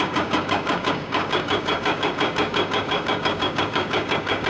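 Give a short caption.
Hydraulic breaker hammer on a Kobelco excavator pounding rock.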